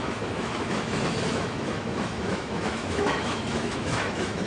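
Freight train of loaded trash cars rolling past, the steady rumble of steel wheels on rail with a few sharper wheel clicks over the rail joints near the end.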